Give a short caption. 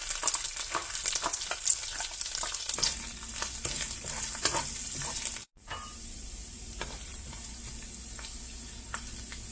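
Chopped dried shrimp frying in hot garlic oil in a non-stick wok.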